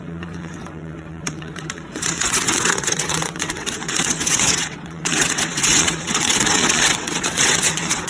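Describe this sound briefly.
Tissue paper and shoe wrapping rustling and crinkling in irregular bursts as a shoe box is unpacked by hand.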